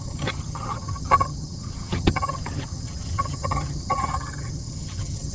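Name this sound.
dry leaves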